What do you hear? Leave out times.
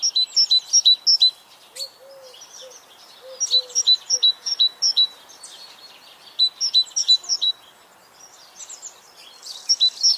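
Small songbirds singing.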